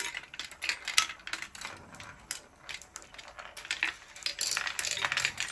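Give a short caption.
Glass marbles running through a wooden marble machine: rolling down wire tracks and wooden chutes, dropping and clicking against each other and the wood in an irregular stream of clicks and rattles.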